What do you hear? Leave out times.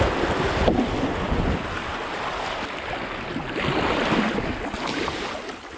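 River rapids rushing and splashing around a kayak, with paddle splashes and wind noise on the microphone.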